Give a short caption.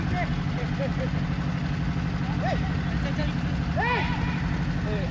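Outdoor football-game ambience: scattered distant shouts from players over a steady low rumble, with a few sharp thumps of the ball being kicked.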